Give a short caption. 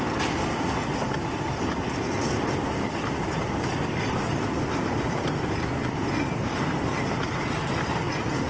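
A long train of loaded peat wagons on a 750 mm narrow-gauge railway rolling steadily past at close range. The wheels clatter over the rail joints.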